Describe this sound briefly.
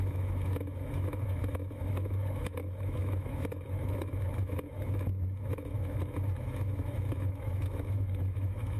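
Loud, steady rumble of wind and road vibration picked up by a camera mounted on a bicycle's seat post while the bike rolls along a paved road, with a constant low drone under it.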